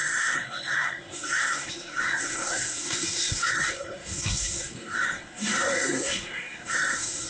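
Crows cawing repeatedly in short calls, with a single sharp metal clink about four seconds in as brake parts are handled.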